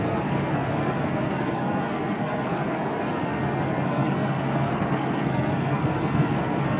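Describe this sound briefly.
Steady drone inside a semi-truck's cab cruising at highway speed: diesel engine hum mixed with tyre and road noise. A low engine hum swells and fades a couple of times.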